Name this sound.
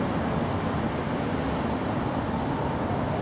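traffic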